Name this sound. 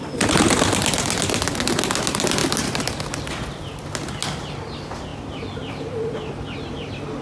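pigeon wings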